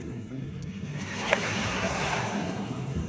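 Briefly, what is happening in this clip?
Ambient background track under a silent screen recording.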